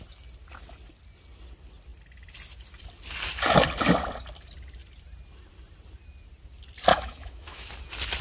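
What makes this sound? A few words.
splashing water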